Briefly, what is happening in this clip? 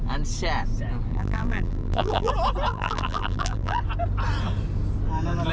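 Men talking inside a moving car cabin, over a steady low engine and road rumble.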